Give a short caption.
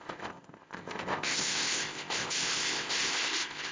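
Charcoal briquettes poured from a bag into a steel charcoal basket in the grill. There are a few clinks and rattles first.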